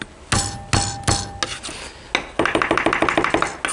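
Chef's knife mincing garlic on a wooden butcher-block board: a few separate knocks, then just over a second of rapid chopping, about a dozen strokes a second, near the end.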